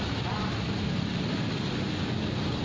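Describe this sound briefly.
Light cargo truck's engine running as it drives slowly along a busy street.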